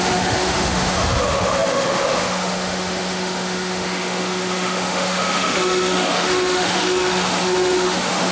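AVS aftermarket 10-blade high-speed electric fan, rated at 12,000 rpm, running on a Perodua Myvi's air-conditioning condenser: a loud, steady rush of air with a steady low hum under it.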